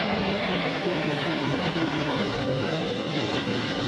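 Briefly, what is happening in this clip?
Boeing 747-400 jet engines climbing out overhead: a loud, steady rumble with whining tones that slowly fall in pitch as the jet passes and moves away.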